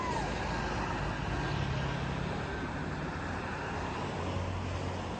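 Scania double-decker coach passing close by, its diesel engine running with a steady low hum over tyre and traffic noise. A brief whine rises and falls near the start.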